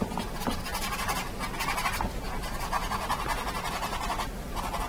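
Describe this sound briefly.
Bristle paintbrush working acrylic paint on a stretched canvas: a soft, continuous scratchy brushing that swells and eases with the strokes.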